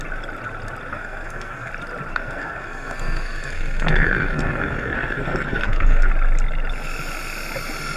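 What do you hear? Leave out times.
Scuba diver's regulator breathing and exhaled bubbles heard underwater through a GoPro's waterproof housing.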